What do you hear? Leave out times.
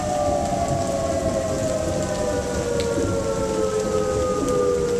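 Outdoor warning siren holding one steady tone.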